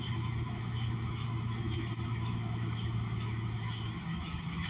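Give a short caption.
Interior of a New Flyer XN40 city bus under way: its Cummins Westport L9N natural-gas engine and Allison automatic transmission give a steady low drone under road noise.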